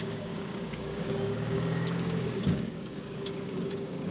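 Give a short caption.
Nissan Navara PRO-4X's 2.3-litre twin-turbo diesel running at low revs as the ute crawls slowly over sand mounds, heard from beneath the vehicle, with a steady drivetrain hum. A few knocks from the running gear as the rear axle articulates.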